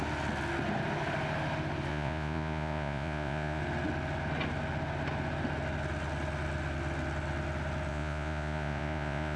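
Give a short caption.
Caterpillar E70 crawler excavator's diesel engine running steadily while it digs soil and loads a dump truck.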